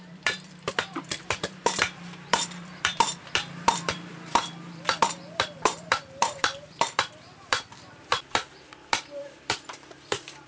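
A metal tool pounding compost into a steel block mould, with sharp clinking knocks at about three a second.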